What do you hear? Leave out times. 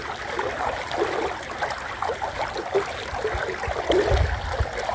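Shallow river flowing over its bed, a steady rushing and trickling of water.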